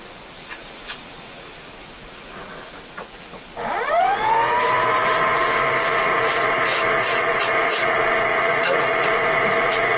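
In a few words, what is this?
motor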